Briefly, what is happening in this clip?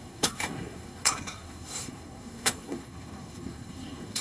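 Offal (liver) frying and sizzling on a hot plate, with frequent sharp metal clinks of a utensil stirring and turning it against the pan.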